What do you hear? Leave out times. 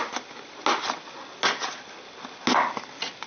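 Clear plastic food tray and its film lid crinkling and crackling in irregular bursts as hands grip the package and pick at the corner of the peel-off film to open it.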